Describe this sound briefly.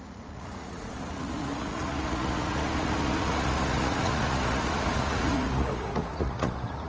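A car approaching and pulling to a stop, its engine and tyres growing louder as it nears.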